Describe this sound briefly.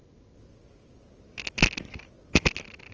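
Handling noise of a small camera being moved about under a fabric or mesh covering.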